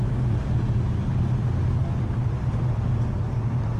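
Classic cars' engines idling and creeping along at low speed: a steady, low rumble.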